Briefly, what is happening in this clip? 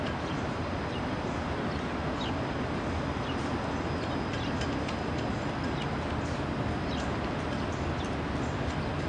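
Distant EMD GP38-2 diesel locomotive.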